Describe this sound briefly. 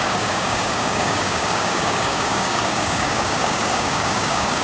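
Fountain jets arcing from the sculpture's elephant trunks and splashing into the basin: a steady rush of falling water.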